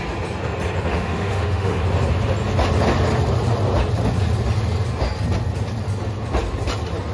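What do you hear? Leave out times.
A Hiroden streetcar running past close by.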